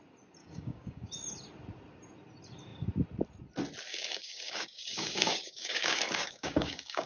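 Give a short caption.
Packaging being torn open and crinkled by hand.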